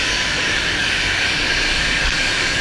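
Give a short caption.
City street traffic heard from a bicycle riding beside slow, backed-up cars: a steady rumble and hiss with a few sharp clicks.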